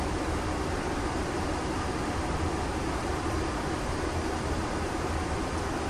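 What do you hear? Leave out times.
Steady cockpit noise of an Airbus A330: an even air rush with a strong low rumble and a faint steady hum, unchanging throughout.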